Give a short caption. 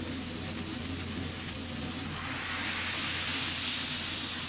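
Food sizzling on a hot, oiled flat-top griddle as burger buns toast and beef patties are smashed, a continuous frying hiss over a steady low hum.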